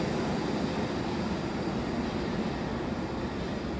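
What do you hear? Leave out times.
A New York City Subway (6) train pulling away into the tunnel, its steady rumble slowly fading as it recedes.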